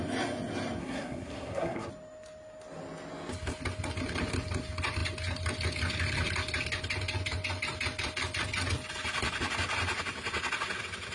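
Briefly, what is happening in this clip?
Wood lathe spinning while tools cut the turning workpiece.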